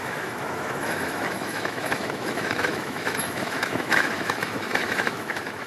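Greenlandic dog sled running over snow and ice, heard from on the sled: a steady scraping rush from the runners with many small clicks and knocks from the sled and the trotting dog team.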